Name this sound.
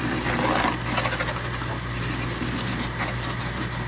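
laminating roller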